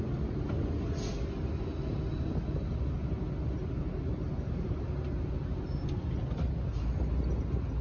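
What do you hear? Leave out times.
Engine and road drone inside the cab of a moving bus, a steady low rumble.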